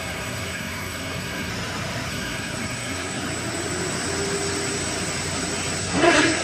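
Steady drone of machinery in a pump room, with a constant low hum tone. About five and a half seconds in, a brief, louder pitched sound stands out over it.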